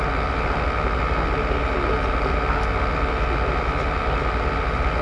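Tour boat's engine running steadily: a constant low drone with no change in pace.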